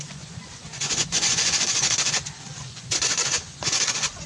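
Knife scraping and shaving green bamboo in quick, rasping strokes, in three runs: a longer one starting about a second in and two short ones near the end.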